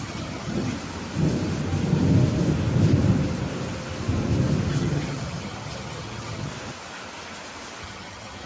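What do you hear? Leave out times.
Steady rain hissing through a thunderstorm.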